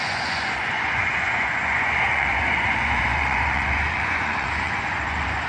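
Steady rush of passing highway traffic, with a low rumble that swells about two and a half seconds in and fades a couple of seconds later.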